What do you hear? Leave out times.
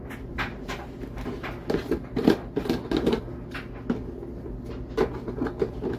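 Orange plastic screw lid being twisted on and off a clear plastic jar of wrapped peanut butter cups, with irregular clicks, taps and rustling from the jar, the lid and its contents.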